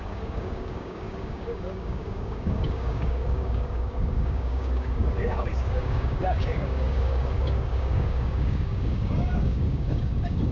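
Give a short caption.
Speedboat engine running steadily under wind buffeting the microphone, with a few sharp knocks and brief bits of voices.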